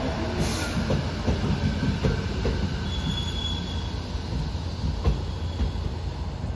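Electric commuter train running along the track and away, its wheels rumbling and clacking on the rails with brief high wheel squeals. The sound fades gradually, with a sharp clack about five seconds in.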